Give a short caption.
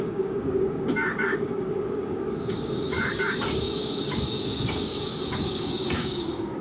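Seoul Metro Line 5 subway train running through a tunnel, heard from the cab.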